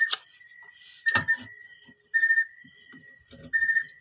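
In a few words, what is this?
bamboo carving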